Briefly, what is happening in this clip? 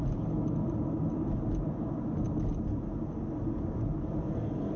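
Steady road and engine noise from inside the cabin of a moving car.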